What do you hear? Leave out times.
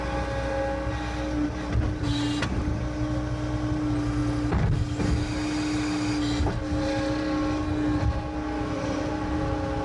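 John Deere 326E skid steer loader's diesel engine running steadily at a constant speed.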